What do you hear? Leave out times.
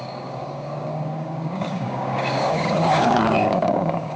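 Subaru Impreza WRX STI rally car.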